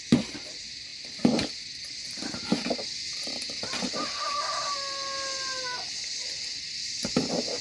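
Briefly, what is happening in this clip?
Metal ladle and spoon clinking and scraping against aluminium pots and steel plates while food is dished out, with several sharp clinks, over a steady high insect chorus.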